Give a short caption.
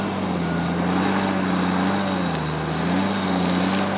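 Tigercat L870C feller buncher's diesel engine and disc saw running steadily.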